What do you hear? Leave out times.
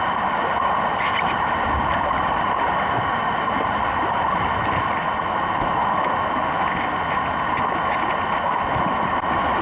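Shallow water lapping and trickling among shore pebbles: a steady wash with a few faint clicks.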